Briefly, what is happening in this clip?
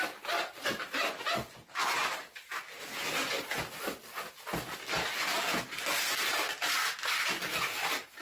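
Latex 260 modelling balloon squeaking and rubbing as it is squeezed and twisted into bubbles and pinch twists, in spells broken by brief pauses.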